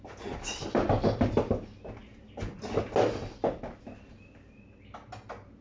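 Rustling and knocking of things being handled, in two bursts of a second or two each, with a few lighter ticks near the end.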